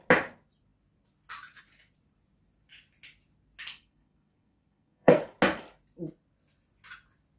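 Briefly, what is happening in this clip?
Two eggs cracked against the rim of a plastic mixing bowl, one at a time. Each gives two sharp knocks.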